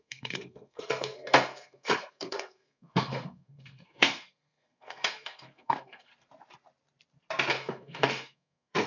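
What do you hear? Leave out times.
Hands unboxing a sealed Upper Deck The Cup hockey card tin and its pack and handling the cards: irregular rustling, crinkling and clicking, with a few sharper thunks.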